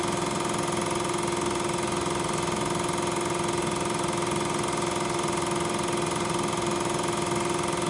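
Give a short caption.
Steady mechanical hum of an 8 mm film projector running, with a constant whir and no changes; no sound of the streetcars themselves, as regular 8 mm film carries no soundtrack.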